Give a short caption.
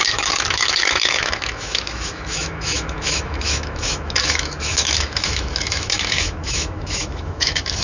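Aerosol spray-paint can spraying a thin first colour coat of metallic blue onto a plastic part. It goes in many short hissing bursts.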